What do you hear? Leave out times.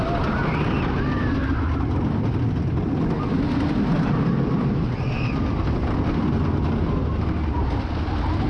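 Wooden roller coaster train rumbling along its wooden track at speed, with wind buffeting the microphone.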